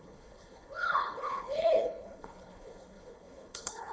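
A high-pitched voice speaking briefly in the background, about a second in, then two quick clicks close together near the end.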